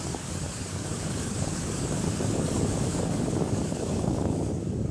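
Vehicle tyres driving through standing floodwater on the road, a steady rushing spray of water, with wind blowing on the microphone.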